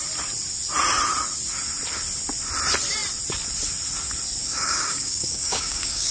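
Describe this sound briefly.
Insects chirring steadily in a high, continuous chorus.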